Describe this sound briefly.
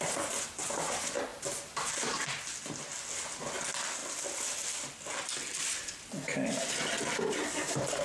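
Cardboard box being opened and its contents handled: irregular scraping, rustling and light knocks of cardboard.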